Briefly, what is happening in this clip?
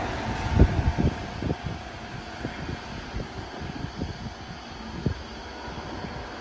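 A double-deck Sydney electric train running into the platform.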